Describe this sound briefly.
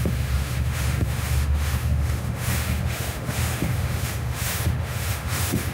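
Repeated swishing and rubbing of a nylon snowsuit against thin snow as a child sweeps arms and legs to make a snow angel, over a low rumble, with a few light knocks.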